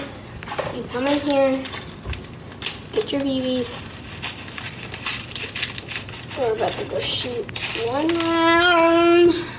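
Clicks and rattles of a toy gun and its plastic shell casings being handled, with several wordless pitched vocal sounds, the longest near the end.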